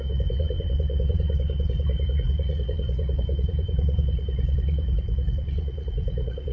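Deep, steady rumble with a fast, even pulsing throb from a large container ship's engine and propeller as it passes close by. A thin steady high whine runs over it.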